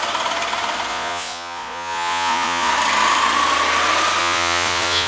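Light-rail trolley car moving past, its electric drive giving a whine that slowly rises in pitch as it picks up speed, over street traffic noise; a short hiss comes about one and a half seconds in.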